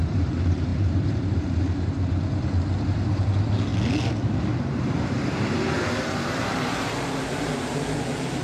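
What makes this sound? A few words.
race car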